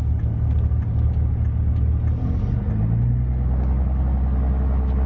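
A 2005 Dodge Ram 2500's 5.9 L Cummins diesel engine running while the truck is driven, heard from inside the cab as a loud, steady low drone. Its pitch changes a little about two and a half seconds in.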